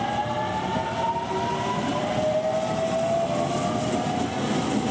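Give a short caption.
JR Kyushu 813 series electric train pulling away and gathering speed.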